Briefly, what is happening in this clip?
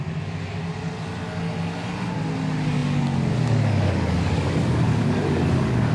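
A field of dirt-track sportsman race cars running laps, their V8 engines rising and falling in pitch.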